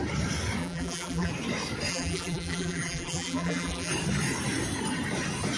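Freight train of tank wagons rolling past close by: a steady noise and rattle of steel wheels and bogies running over the rails.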